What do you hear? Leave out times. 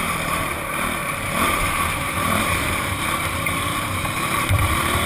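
Single-cylinder four-stroke Honda CRF dirt bike engine heard from on the bike while riding over sand, the throttle rising and falling.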